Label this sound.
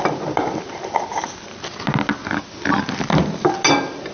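tableware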